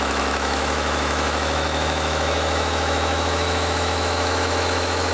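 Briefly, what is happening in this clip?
Irrigation pump engine, fitted with an HHO generator, running loud and steady.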